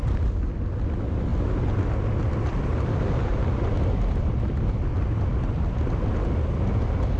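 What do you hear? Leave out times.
Loud, steady wind rush buffeting a GoPro's microphone on a bicycle descending a mountain road at speed.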